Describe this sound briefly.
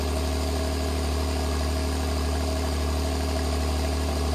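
2019 Porsche 911 Carrera T's 3.0-litre twin-turbo flat-six cold-starting.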